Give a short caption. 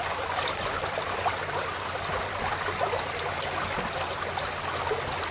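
Small creek babbling, a faint, steady trickle of shallow water.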